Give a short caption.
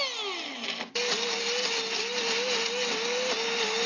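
Electric countertop blender (Trio) pulsed in short bursts, its motor whining up and spinning down each time.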